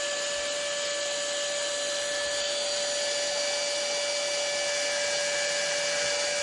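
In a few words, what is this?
power grinder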